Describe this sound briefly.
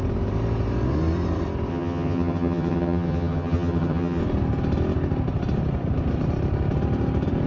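Small motorcycle engine running steadily under throttle.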